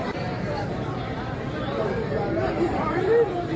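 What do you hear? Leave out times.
Indistinct, overlapping speech and chatter of several people in an airport terminal, including a voice asking "are you good, are you good".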